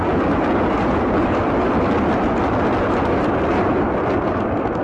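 A battery of truck-mounted multiple rocket launchers firing a salvo: a loud, continuous rushing roar of many rockets leaving in quick succession, thick with crackle.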